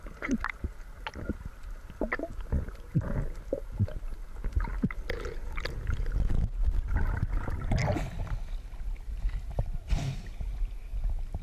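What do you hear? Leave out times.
Underwater sound through an action camera's waterproof housing: muffled water movement and gurgling.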